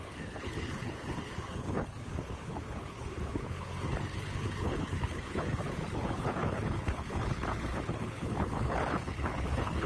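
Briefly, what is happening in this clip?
Steady rushing noise of a moving vehicle, with wind buffeting the microphone.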